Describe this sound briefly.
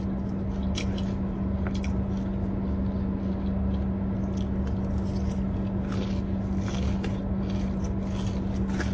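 Close-up chewing and biting of breaded fried food, with scattered soft crunches, over a steady low hum.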